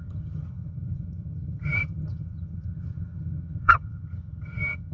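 Three short, sharp call notes from a grey francolin, the middle one the loudest, over a steady low rumble.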